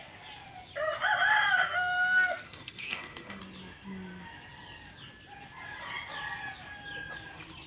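A rooster crowing once, a loud cock-a-doodle-doo starting about a second in and lasting over a second, over faint bird chirps.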